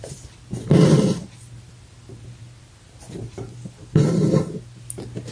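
Embroidery needle and floss going through fabric stretched taut in a hoop, twice: each a sharp tap followed by about half a second of rasping as the floss is drawn through.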